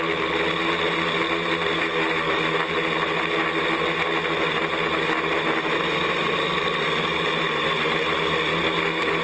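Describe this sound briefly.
Parallax ELEV-8 quadcopter's brushless motors and propellers running with a steady, even drone, close to the microphone of a camera mounted on the craft as it flies low.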